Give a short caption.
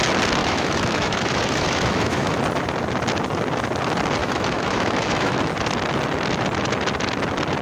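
Steady, loud rush of wind and road noise from a moving vehicle, with air buffeting the phone's microphone.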